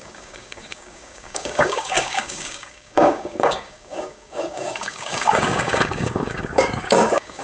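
Parboiled rice being drained in a stainless steel colander over the sink: water pouring and dripping through the rice, with two sharp metal clanks of the colander, one about two and a half seconds in and one near the end.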